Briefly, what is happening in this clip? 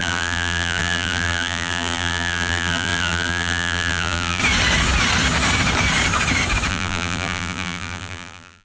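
Cordless drill spinning a homemade rubber-finger plucker against a chicken carcass: a wavering motor whine over the hiss and slapping of the rubber fingers stripping feathers.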